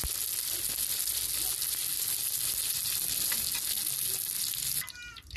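Stuffed dough pastries sizzling as they fry in hot oil in a wide iron pan. The loud, even sizzle cuts off suddenly about four and a half seconds in, leaving quieter, scattered sounds.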